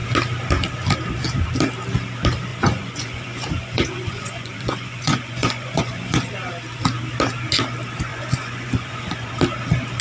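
A metal spoon stirring a chili-and-onion soy sauce in a ceramic bowl, clinking against the bowl's sides in irregular taps about once or twice a second, over a steady low hum.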